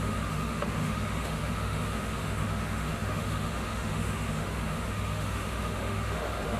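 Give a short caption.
Steady low drone of engines idling, with voices talking in the background.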